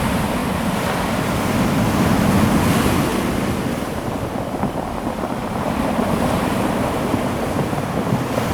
南田村, Daren Township - Sound of the waves
Sound of the waves, In the circular stone shore, The weather is very hot
Zoom H2n MS +XY
Taitung County, Taiwan, 5 September 2014, 15:30